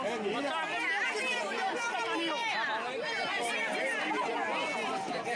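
Many voices talking over one another at once: dense crowd chatter with no single voice standing out.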